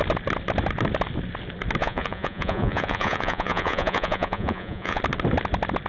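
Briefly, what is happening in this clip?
Mountain bike jolting over bumpy snow: a dense, continuous rattle of knocks and clicks from the bike and its front-mounted camera, with the fat front tyre crunching through the snow.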